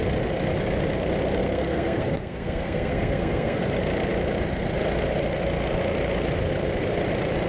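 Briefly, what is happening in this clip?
Racing go-kart engine running hard, recorded close up on the kart itself, its note wavering up and down with the throttle through the corners.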